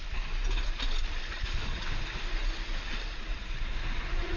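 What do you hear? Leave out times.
Wind rumble and choppy water slapping against a small boat and wooden pilings, with a few sharp knocks.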